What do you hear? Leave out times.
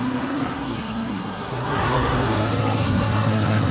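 A motor vehicle's engine humming steadily.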